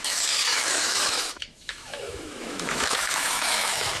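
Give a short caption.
Protective masking film being peeled off a cell-cast acrylic sheet: a crackling, tearing sound in several long pulls separated by short pauses.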